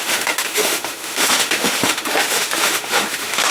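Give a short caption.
Thin foam packing sheet being pulled off a sewing machine and crumpled by hand.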